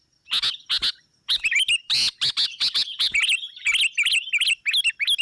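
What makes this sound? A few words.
bulbul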